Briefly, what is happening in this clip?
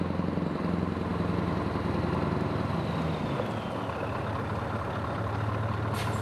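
Scania 143H's V8 diesel engine running as the truck drives round on gravel, its pitch rising and falling with the throttle. There are a few short sharp noises.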